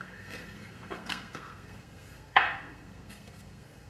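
Kitchen utensils handled on a counter: a few light clicks and knocks, then one sharp clack a little past halfway, over a faint low hum.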